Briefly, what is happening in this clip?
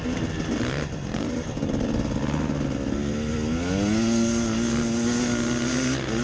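Dirt bike engine revving up and down over and over as the rider works the throttle.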